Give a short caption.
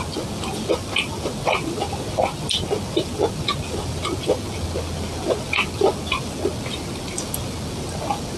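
Close-miked chewing of a mouthful of diced cucumber pickle (acar timun).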